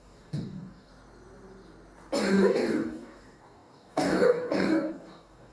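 A person coughing three times: one cough about two seconds in, then two in quick succession near the end. A short tap comes about half a second in, before the first cough.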